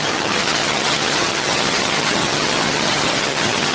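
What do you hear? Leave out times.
Steady, even hiss with nothing else in it: recording or transfer noise on the soundtrack of a silent home-movie film.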